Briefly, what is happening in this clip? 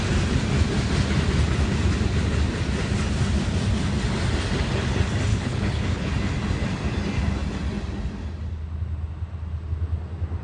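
Freight train of hopper cars and boxcars rolling past, with a steady clatter and rumble of wheels on the rails.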